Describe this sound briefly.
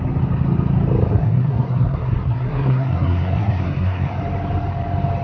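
Hino 500 FM260TI truck's diesel engine running steadily on the move, heard from inside the cab.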